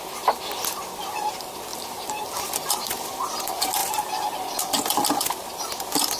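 Hands handling paper leaflets and a small plastic bag of parts: scattered light clicks and taps with faint rustling. The sharpest come about three seconds in and again near the end.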